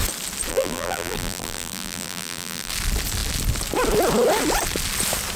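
Camera backpack being unzipped and opened on snowy ground, with small handling clicks and wind rumble on the microphone. Two short wavering animal calls sound, one about a second in and a longer one at about four seconds.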